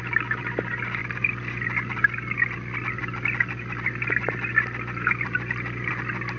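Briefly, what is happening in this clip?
Saltwater aquarium's circulation pumps, heard through a camera submerged in the tank: a steady low hum under a continuous bubbling, churning wash of moving water.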